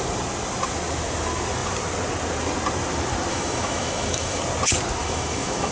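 A disposable butane lighter burning under heat-shrink tubing: quiet, with one sharp click of the lighter about four and a half seconds in.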